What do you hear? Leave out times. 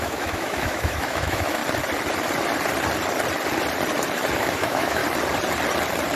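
Steady rain falling, a constant even hiss.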